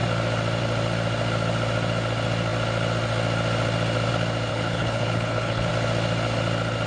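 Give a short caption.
International 2424 tractor's four-cylinder diesel engine idling steadily.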